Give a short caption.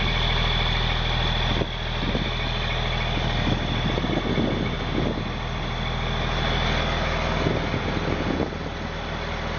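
Diesel engine of a 2002 Freightliner FL80 Vactor truck running at a steady idle, heard up close, with a constant high-pitched whine over the engine note.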